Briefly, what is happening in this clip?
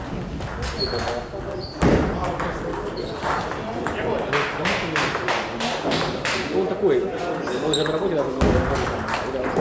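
Table tennis balls clicking off bats and the table in rallies, many quick ticks through the whole stretch. People talk steadily in the background.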